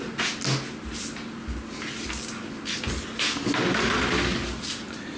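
Objects handled at a kitchen worktop: scattered clicks and knocks, a sharp knock about half a second in, and a louder clatter for about a second from around three and a half seconds in.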